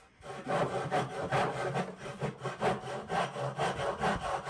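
Hand saw cutting through a wooden plank in quick back-and-forth strokes, about three a second, starting about half a second in.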